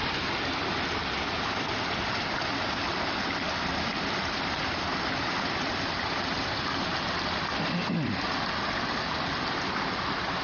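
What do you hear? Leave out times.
Shallow rocky creek running over and between boulders: a steady, even rush of water.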